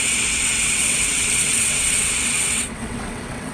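Handheld 1 kW fiber laser welder running a seam on 2 mm aluminum: a steady, loud, high-pitched hiss from the welding head and weld, cutting off abruptly about two and a half seconds in as the weld stops.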